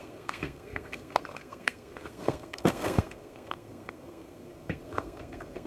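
Long black latex gloves handled and rubbed close to the microphone: scattered small clicks, crackles and squeaks of rubber, with a louder cluster a little past halfway.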